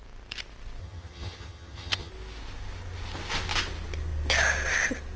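Soft rustling and shuffling of bedding as a cat moves about on a duvet, with a few short scratchy bursts and one sharp click. The loudest, longest rustle comes about four and a half seconds in.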